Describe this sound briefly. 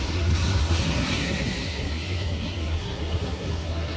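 Ethanol tank-car train rolling past at speed: a steady heavy rumble of steel wheels on rail with a rhythmic clickety-clack.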